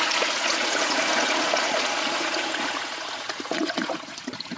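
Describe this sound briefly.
1927 Standard Devoro flushometer toilet flushing.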